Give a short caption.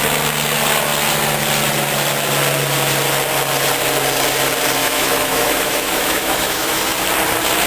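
Helicopter flying past the airfield: steady rotor and engine sound.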